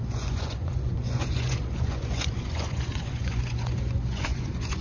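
Low wind rumble on the microphone, with a few short crackling rustles of dry leaves and grass.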